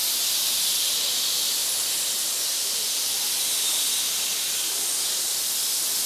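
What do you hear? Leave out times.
Steady, even hiss, mostly high-pitched.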